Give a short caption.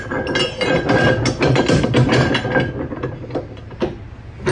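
Metal tool clatter at a bench vise as a long dent-working rod is handled and set in the jaws.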